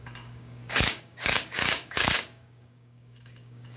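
Cordless impact wrench running on a lug nut on a truck's rear wheel stud in four short bursts, one after another within about a second and a half.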